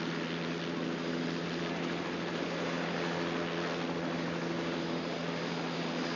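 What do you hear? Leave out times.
Light two-bladed turbine helicopter running close by.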